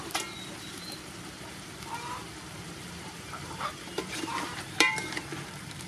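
A wooden spoon stirring whole river prawns in a steaming coconut-milk curry in a metal pot, with scattered clacks and knocks of spoon and shells against the pot, the loudest about four and a half seconds in, over a steady sizzle.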